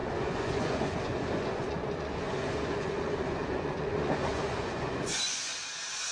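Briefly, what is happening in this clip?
Class 117 diesel multiple unit heard from the driving cab while running: a steady drone of the underfloor diesel engines and wheels on the rails, with a few light rail-joint clicks.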